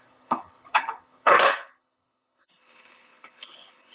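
Metal clicks from a hex wrench and small steel screws being handled on a mini lathe: three sharp clicks in the first second, then a louder, longer clatter about one and a half seconds in.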